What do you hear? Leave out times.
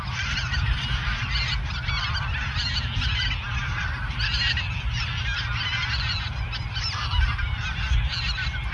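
A large flock of greater white-fronted geese calling continuously, many short high yelping honks overlapping into a dense chorus, over a steady low rumble.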